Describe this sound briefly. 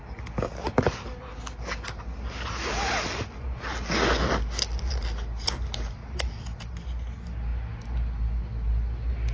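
Handling sounds of a new iPhone and its plastic screen film: a few light clicks and taps.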